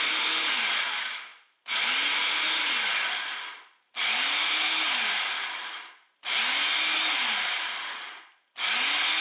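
Food processor pulsed five times, each pulse a loud motor whir of just under two seconds that spins up and winds down, the blade chopping cold diced butter into flour and salt for pie dough.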